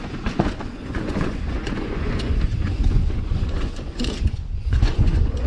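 Mountain bike riding fast down a dirt trail: wind rushing over the microphone and tyres rolling on dirt, with frequent rattles and knocks from the bike over bumps.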